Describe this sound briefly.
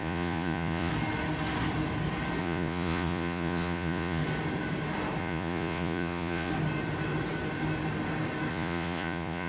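Covered hopper cars of a freight grain train rolling steadily past, steel wheels running on the rails with a continuous hum and scattered clicks.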